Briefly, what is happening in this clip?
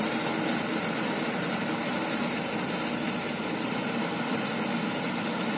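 Vishal 435 combine harvester running as it cuts wheat: a steady engine-and-machinery drone that slowly fades as the combine moves away.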